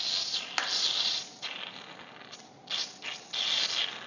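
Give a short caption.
Surgical suction tip drawing blood and fluid out of a dog's opened nasal cavity, hissing in irregular spells as it clears the bleeding during tissue removal.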